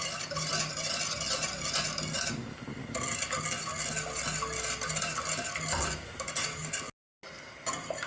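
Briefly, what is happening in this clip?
Small wire whisk stirring sugar into hot water in a stainless steel saucepan, the wires scraping and clicking steadily against the pot as the sugar dissolves into a thin syrup.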